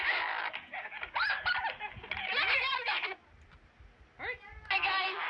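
Wordless, high-pitched voice sounds: playful vocalizing with giggle-like sounds in two stretches, with a short lull a little after the middle.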